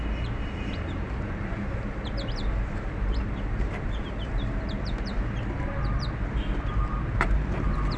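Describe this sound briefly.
Poultry flock: chickens clucking and many short high peeps throughout over a steady low hum.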